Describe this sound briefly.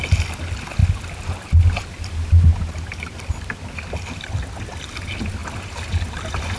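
Water slapping and splashing against a kayak's hull as it moves through light chop, heard as irregular low thumps through the hull over a steady wash.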